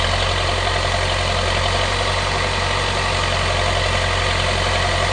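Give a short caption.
Escorts backhoe loader's diesel engine running steadily while its backhoe arm works, the level swelling and dipping a little from time to time.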